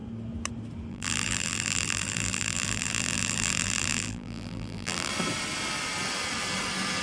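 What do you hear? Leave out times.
Motor of a 3.6 V cordless mini screwdriver whirring in two runs.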